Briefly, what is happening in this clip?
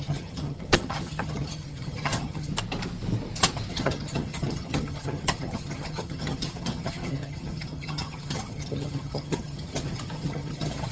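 Sharp, irregular clicks and taps of chess pieces being set down and chess clocks being pressed at blitz games around a tournament hall, over a low murmur of voices.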